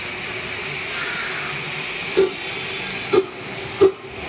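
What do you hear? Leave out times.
Steam locomotives on the 15-inch-gauge Romney, Hythe & Dymchurch Railway hiss steadily as they stand in steam.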